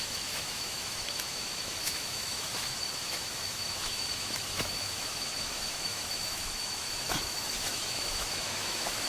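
Footsteps on a stony, leaf-littered forest path, with a few sharp knocks of stones underfoot. Under them runs a steady high-pitched insect drone.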